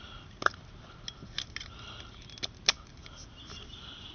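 Small plastic clicks and cable rattles as a USB charger plug is handled and pushed into a 12-volt cigarette-lighter socket connector, with a few sharp clicks spread through.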